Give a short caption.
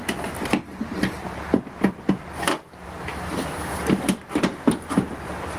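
Clicks, knocks and rustles from hands working on plastic parts in a car's engine bay over a steady low hum.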